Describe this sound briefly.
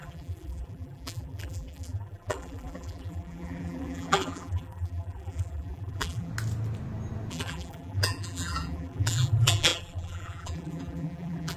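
Metal spoon clinking and scraping against glass dishes while scooping and spreading a soft raw ground-chicken mixture; faint, with a few sharper clinks scattered through.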